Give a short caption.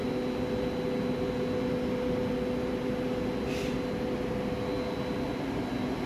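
Three-phase motor running steadily on a variable frequency drive: a steady electrical hum with a thin high whine above it. A few short, faint high ticks come and go.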